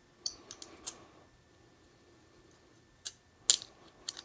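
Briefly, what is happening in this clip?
Scattered light clicks and taps as a heavy battery cable with a freshly crimped lug is handled and checked.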